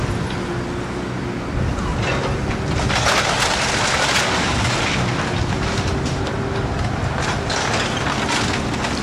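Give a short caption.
Heavy diesel machinery running steadily during the demolition of a wood-frame house.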